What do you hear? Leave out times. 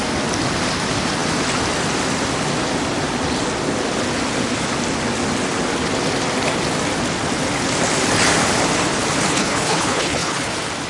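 Steady rushing noise of wind and water.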